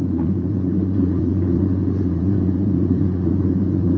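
A steady low hum with a faint rumble of background room noise under it, unchanging throughout.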